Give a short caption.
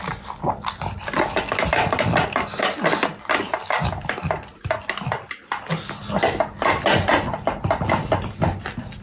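A pug eating and licking at a raised food bowl: repeated wet smacking and licking in irregular spells.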